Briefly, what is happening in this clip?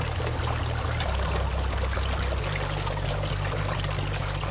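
Small backyard pondless waterfall: water spilling over stone ledges and splashing into a shallow rock-lined pool, a steady rush and splash.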